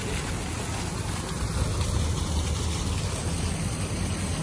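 Waterfall pouring onto rocks and spraying into a pool: a steady rushing noise with a strong low rumble.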